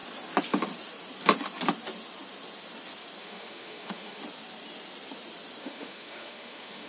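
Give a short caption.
Scattered light clicks and knocks of a circuit board and its cables being handled and fitted into an LED TV's back chassis, over a steady hiss.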